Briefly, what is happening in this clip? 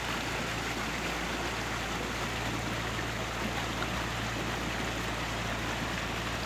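Small motorboat under way: a steady rushing of water and air with a low, even engine hum beneath it.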